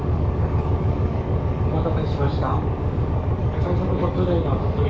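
KiHa 126 diesel railcar's engine idling steadily with the car standing still, heard from inside the cabin as a constant low rumble.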